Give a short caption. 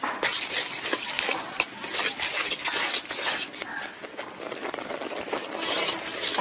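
Metal spatula stirring and scraping wet rice flour around a metal karahi in quick repeated strokes.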